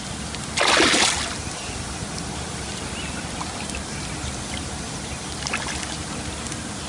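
A hooked carp splashes once at the surface beside the landing net, a short loud splash about half a second in, over a low steady rumble of wind and water.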